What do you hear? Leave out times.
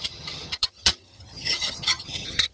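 A soft hammer striking the teeth of a circular saw blade one by one, bending alternate teeth to set them.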